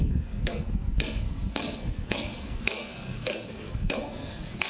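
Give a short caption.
Hand hammer striking wooden centering planks.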